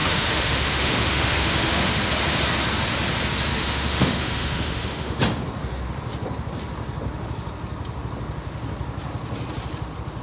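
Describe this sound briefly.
Track ballast regulator running along the line as it grades and spreads the ballast.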